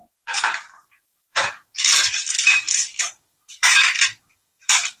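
Small plastic model-kit parts rattling and clattering as a hand rummages through them, in several short bursts with a busier stretch in the middle.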